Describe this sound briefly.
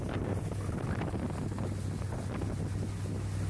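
A vehicle engine running with a steady low hum while vehicles move through deep floodwater, with a rushing, splashing noise of water over it.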